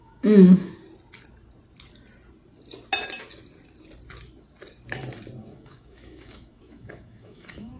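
Metal fork clinking and scraping against a ceramic plate of spaghetti, with a few sharp clicks and soft chewing. A short murmur of voice comes about half a second in.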